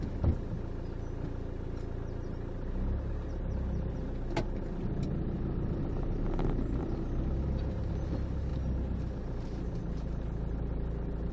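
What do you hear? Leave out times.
Car engine running with a steady low hum, heard from inside the cabin.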